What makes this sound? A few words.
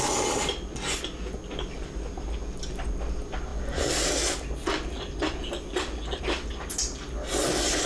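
noodle slurping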